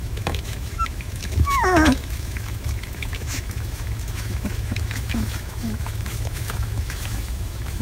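Three-week-old rough collie puppies at play: about one and a half seconds in one puppy gives a short whining yelp that falls steeply in pitch, and a couple of faint low squeaks follow later.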